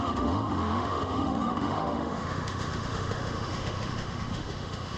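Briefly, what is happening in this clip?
A 2020 TM EN300 TPI two-stroke dirt bike engine running as the bike rides down a muddy trail.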